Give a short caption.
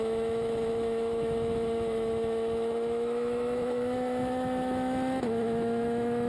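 Sport motorcycle engine at high revs on track, its pitch climbing and stepping at gear changes.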